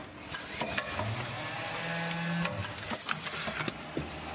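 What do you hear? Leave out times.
Rotary spout-pouch filling and capping machine running.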